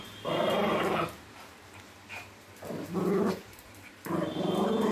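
Pomeranian growling in play while fighting with a toy, in three main rough bouts of about a second each with short pauses between.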